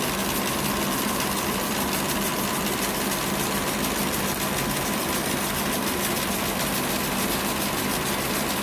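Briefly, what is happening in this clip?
Plastic strip-making machinery running steadily, its motors and rollers drawing extruded plastic strip through a water cooling trough. It gives a loud, even mechanical noise with a constant whine.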